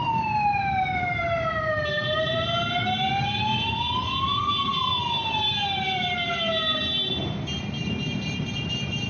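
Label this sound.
siren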